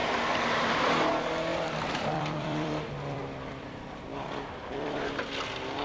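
Rally car engine at high revs on a gravel forest stage, with gravel and tyre noise. The engine note steps in pitch partway through and climbs again near the end.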